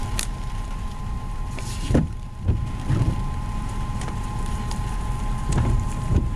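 Vehicle engine idling with a steady low rumble under a faint constant high whine, with a few soft thumps and knocks scattered through.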